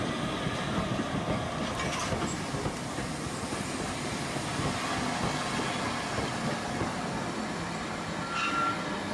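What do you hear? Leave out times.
Steam train of vintage compartment coaches passing close by without stopping.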